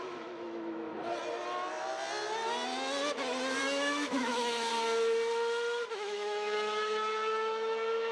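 Ferrari 333 SP's 4.0-litre V12 at full throttle, its high-pitched wail rising in pitch as it accelerates. Several quick upshifts cut in, each dropping the pitch before it climbs again.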